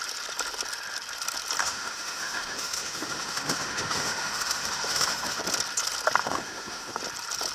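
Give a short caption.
Mountain bike rolling downhill over a dirt and rock trail, heard faintly through a helmet-mounted camera: irregular clicks, knocks and rattles from the bike over the bumps, over a steady faint hiss.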